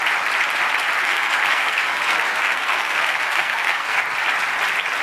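An audience applauding steadily: a dense, even clatter of many hands clapping at once.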